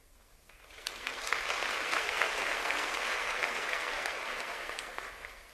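Audience applauding. The clapping starts about half a second in, holds steady, then fades away near the end.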